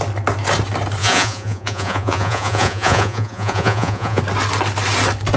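Cardboard sleeve of a microwave ready meal being opened by hand and the plastic tray slid out: irregular scraping, rustling and small knocks of card and plastic.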